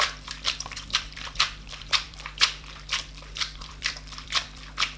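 Spaghetti coated in egg-yolk and pecorino cream being tossed in a shaken stainless steel pan, a short wet slap of the pasta about twice a second.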